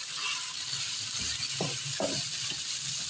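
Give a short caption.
Minced meat sizzling in hot oil in a nonstick frying pan, stirred with a wooden spoon that knocks and scrapes against the pan now and then.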